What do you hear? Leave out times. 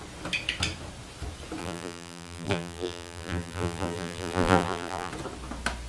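Large plastic toy Volkswagen Beetle car being handled on a wooden floor, its hinged doors and roof panel opened and snapped shut.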